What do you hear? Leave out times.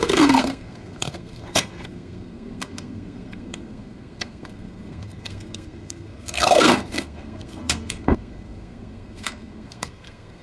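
Handling noise from gloved hands working with a small level vial, paper towel and a roll of masking tape on a wooden bench.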